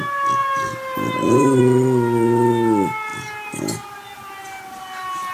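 Beagle howling along with a tornado siren: one howl falls away at the start, and a second long howl comes about a second in and ends about halfway through. Under the howls the siren's tone slowly falls in pitch the whole time.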